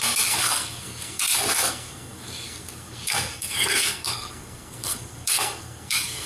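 A metal fork and ladle scraping and clanking against a large aluminium pot as pancit noodles are tossed. The strokes come irregularly, about one or two a second, in uneven pairs.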